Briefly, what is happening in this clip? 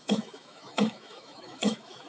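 A freshly caught spiny eel (chạch lấu) being struck to stun it so the hook can be taken out without its back spines stabbing the hand.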